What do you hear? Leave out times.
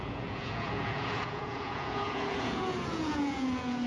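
Honda IndyCar's twin-turbo V6 at full throttle passing at speed.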